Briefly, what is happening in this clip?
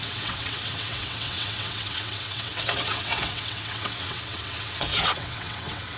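Nishasta (wheat-starch) batter sizzling and bubbling in a hot pan.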